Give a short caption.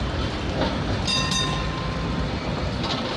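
Vintage wooden-bodied tram rolling slowly around a curve close by, its wheels clacking over rail joints and points.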